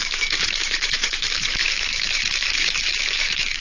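Ice rattling in a cocktail shaker being shaken fast and steadily, a dense run of clicks.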